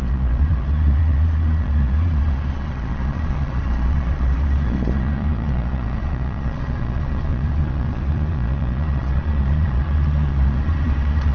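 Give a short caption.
City bus engine running at the curb, a steady low rumble with a faint whine.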